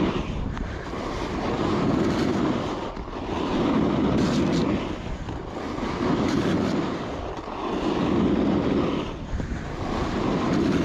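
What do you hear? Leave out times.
Coiler Nirvana alpine snowboard carving turn after turn on groomed snow.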